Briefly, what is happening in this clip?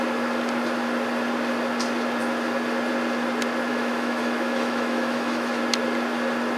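A steady hum with a constant low tone over an even hiss, with a few faint ticks.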